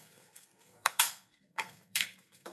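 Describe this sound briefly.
Thin plastic chocolate mould clicking and crackling as set chocolates are pressed out of its cavities. It starts quiet.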